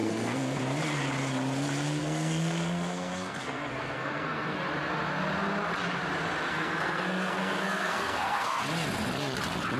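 Mitsubishi Lancer Evolution rally car's turbocharged four-cylinder engine revving hard at speed, with tyres skidding on tarmac. The engine note climbs steadily, breaks off suddenly about three and a half seconds in, and near the end rises and falls in quick blips.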